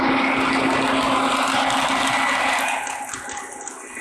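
K-Line O-27 toy steam locomotive pulling freight cars on three-rail track: a steady motor hum and rolling noise that eases off about two and a half seconds in.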